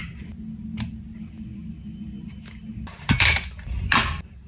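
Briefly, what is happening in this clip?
Close-miked baking prep sounds.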